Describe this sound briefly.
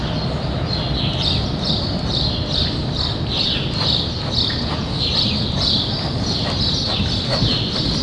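Small birds chirping and twittering over and over, with the soft, rhythmic footfalls of a horse trotting on sand footing.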